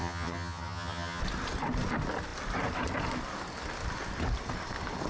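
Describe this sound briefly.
Mountain bike riding over rocky trail: tyres rolling on dirt and stone and the bike rattling, with many sharp irregular knocks over a steady low rumble.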